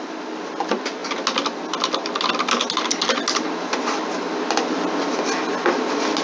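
Typing on a computer keyboard, picked up by the computer's own built-in microphone: a quick run of key clicks, then a few separate clicks near the end.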